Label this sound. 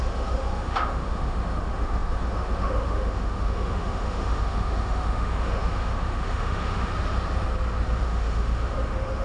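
excavator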